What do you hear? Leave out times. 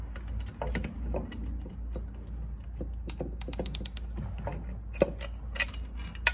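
Light, irregular clicks and taps from a hand ratchet on a long socket extension working a hard-to-reach intake horn bolt.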